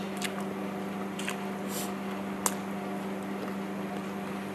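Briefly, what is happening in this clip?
Eating by hand: rice squished between the fingers and food chewed, with scattered light clicks of fingers on china plates. A steady low hum runs underneath.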